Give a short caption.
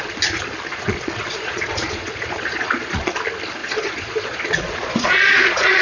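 Metal tongs and skewers clinking and tapping on a charcoal grill grate, in scattered light clicks.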